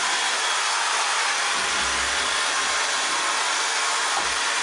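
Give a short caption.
A mains-powered electric fan motor runs steadily, rushing air.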